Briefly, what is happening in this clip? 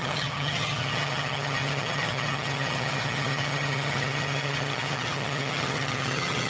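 The Case four-cylinder turbo diesel engine of a 2003 Case 580 Super M backhoe, running steadily under hydraulic load as the stabilizers and backhoe boom are worked. Its note shifts down and up several times.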